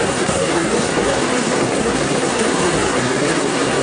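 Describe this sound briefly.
Poultry processing line running: the overhead shackle conveyor's trolleys rolling along their rail with a constant rattling din, and a faint steady high whine over it.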